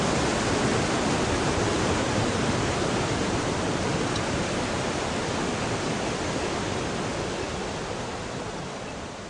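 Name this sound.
stream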